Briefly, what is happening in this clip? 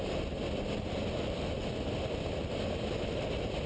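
Renault Clio RS four-cylinder engine driven hard on a race circuit, mostly buried under a steady, dense rumble of wind and road noise.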